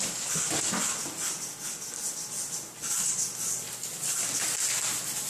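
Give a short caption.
Electric hair clippers buzzing as they are run through short hair on a head, with repeated scratchy strokes of the blades through the hair.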